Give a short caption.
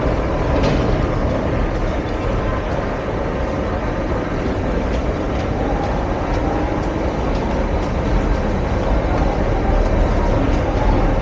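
Steady low rumble of an underground metro station, with a few short knocks and clicks.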